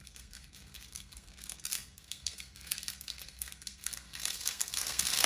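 Paper and packaging from a stationery kit crinkling and rustling as they are handled, quiet at first and louder near the end.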